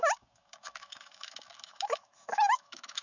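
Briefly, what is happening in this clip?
Small motherboard screws being driven into a 2011 iMac's chassis with a screwdriver: faint scattered clicks of tool and screws, with several short squeaks that rise in pitch.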